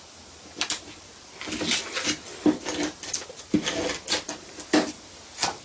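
Paper and cardstock pieces being handled and set down on a work table: an uneven run of light taps and rustles, the sharpest taps about two and a half, three and a half and four and a half seconds in.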